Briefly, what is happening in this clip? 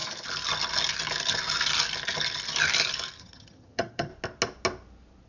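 Kitchen handling sounds from making an iced latte in a glass.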